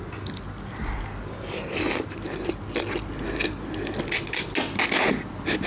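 Noodles slurped up from chopsticks, a quick run of loud slurps about four to five seconds in, with quieter chewing before it.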